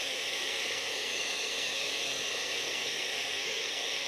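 Countertop blender running steadily, pureeing hot carrot soup; a loud, even whirring with no change in speed.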